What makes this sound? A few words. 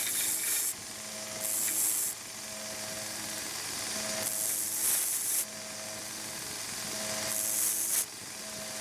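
belt sander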